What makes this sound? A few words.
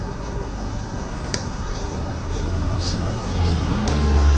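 rumble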